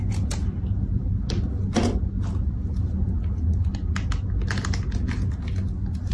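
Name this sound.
slime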